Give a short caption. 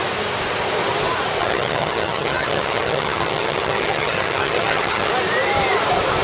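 Steady rush of water pouring down artificial rock waterfalls and water slides, with scattered distant voices calling and chattering over it.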